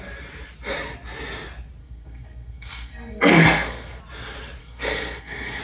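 A man's breathing under exertion during a resistance-band lift: one sharp, forceful exhale about three and a half seconds in, with softer breaths before and after it.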